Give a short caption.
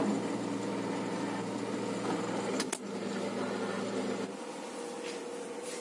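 Refrigerator running with a steady hum, heard close up from inside the open fridge.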